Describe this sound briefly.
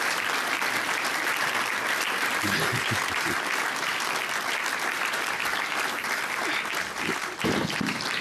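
Audience applauding steadily, a dense continuous clapping.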